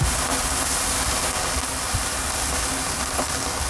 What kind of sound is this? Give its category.
Soundscapes > Indoors